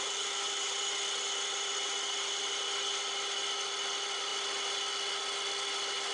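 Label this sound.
milling machine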